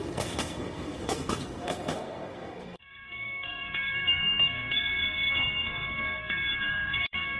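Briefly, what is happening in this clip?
HO-scale model freight train rolling along layout track, heard from a camera riding on the train: a steady rumble with many sharp wheel clicks over the rails.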